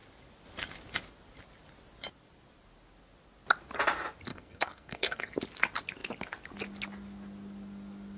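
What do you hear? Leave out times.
Close-miked crunching and chewing of food: a few sharp crunches.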